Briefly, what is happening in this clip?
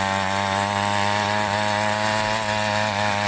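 Small petrol engine of a mini weeder running at steady high speed while its tines churn through dry soil, the pitch wavering slightly under load.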